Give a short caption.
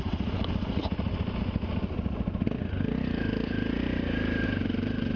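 An off-road motorcycle's engine running as the bike is ridden over a rough, muddy track, heard from the rider's helmet.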